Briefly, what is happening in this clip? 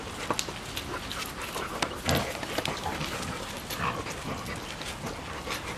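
Two large dogs playing, with short dog vocal sounds and scattered scuffs and clicks.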